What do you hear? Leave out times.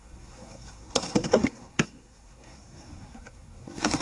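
Fishing tackle being handled over an open tackle bag.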